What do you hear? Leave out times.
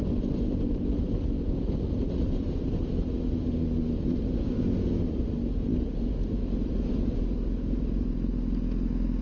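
Honda CBR1000RR inline-four engine holding a steady note at cruising speed under heavy wind noise on the helmet-mounted microphone.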